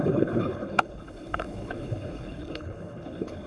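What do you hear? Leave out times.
Scuba diver's regulator breathing underwater.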